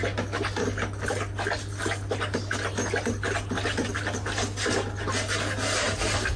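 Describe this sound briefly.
Two young Kangal dogs eating from food bowls.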